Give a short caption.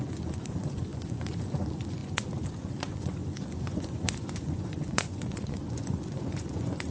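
Wood fire crackling in a fireplace: a steady low rush of flame with irregular sharp pops and snaps scattered throughout.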